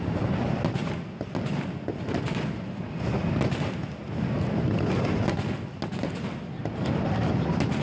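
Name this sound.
fireworks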